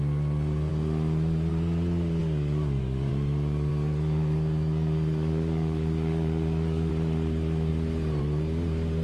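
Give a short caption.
Kawasaki Ninja ZX-25R's 249 cc inline-four engine through a Yoshimura R-11 exhaust. It holds a steady low note while rolling slowly.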